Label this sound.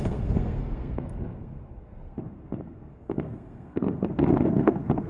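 firework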